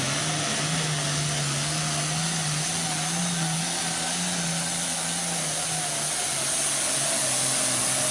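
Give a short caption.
Pulling tractor's diesel engine running hard under full load as it drags a weight-transfer sled, a steady loud drone whose pitch wavers slightly.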